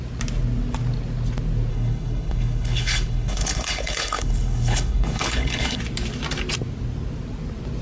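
Paper and plastic packaging crinkling as it is handled: a kraft paper bag and plastic-sleeved sticker sheets. The rustling is loudest from about two and a half to six and a half seconds in, with two sharp snaps about three and a half seconds in, over a low steady hum.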